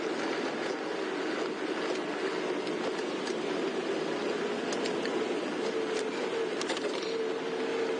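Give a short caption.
Safari game-drive vehicle driving along a dirt track: its engine runs with a steady drone.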